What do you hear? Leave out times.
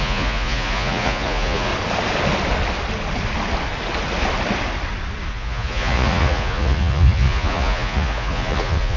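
Small lake waves washing onto the shore, with wind rumbling on the microphone.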